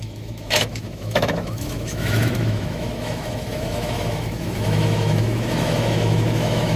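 Fuel tanker truck's engine running, heard from inside the cab: a steady low drone that swells louder twice, with a couple of sharp knocks about half a second in.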